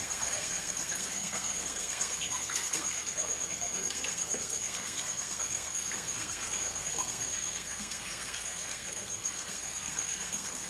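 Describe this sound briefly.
Small wood fire crackling and hissing under an iron tripod stand, with scattered small pops. A steady high-pitched whine runs through it.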